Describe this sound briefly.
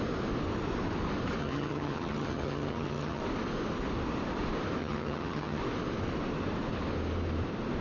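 Wind buffeting the microphone, with low rumbles coming and going, over the steady wash of sea waves on the shore.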